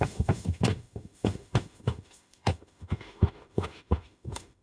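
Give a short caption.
Carpeted footwell trim panel of a Tesla Model Y being refitted by hand.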